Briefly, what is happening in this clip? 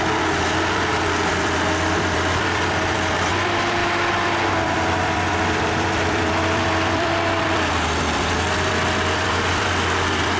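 Komatsu D31P bulldozer's diesel engine running steadily under load while pushing dirt, its pitch dipping and rising a little now and then.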